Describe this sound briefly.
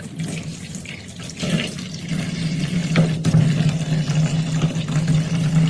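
Tap water pouring steadily into a plastic basin of water in a sink, with hands splashing as a peeled sweet potato is rubbed and rinsed under the stream.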